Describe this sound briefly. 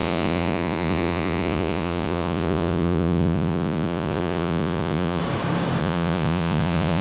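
Road traffic on a city street: cars passing, with a continuous traffic hum and changing engine notes.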